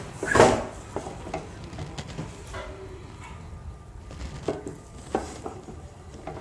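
Cooked rice pulao being spooned onto a ceramic serving plate: the serving spoon scrapes and taps as it lays the rice down, with one louder scrape about half a second in and scattered light clicks after it.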